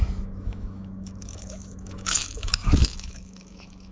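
Pliers and a lure's hooks clicking and scraping as a hook is worked out of a striped bass's mouth, with a few louder scuffs about two and three seconds in, over a steady low hum.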